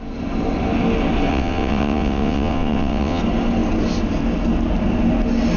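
Steady low rumble from a blast furnace blowing out, venting and burning gas at its top.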